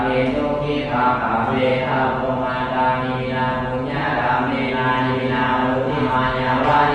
Luang Prabang, Wat Mai, Ceremony
Luang Prabang, Laos